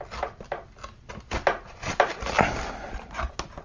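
EPO foam horizontal stabiliser of a Volantex Saber 920 being pushed into its slot in the foam fuselage: irregular squeaks, creaks and light clicks of foam rubbing on foam, with the glue making the fit grip tight.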